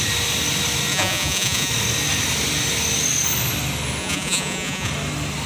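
A motor running steadily with a low hum and a faint high whine.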